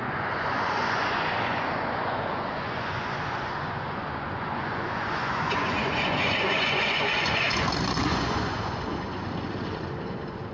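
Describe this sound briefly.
A Piper PA-28 Warrior's four-cylinder engine starting.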